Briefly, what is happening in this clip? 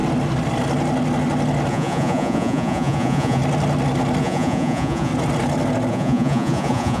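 Engine of a lifted Chevrolet pickup running steadily as it wades through deep water.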